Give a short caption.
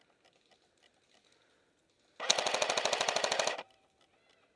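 Airsoft gun firing two full-auto bursts.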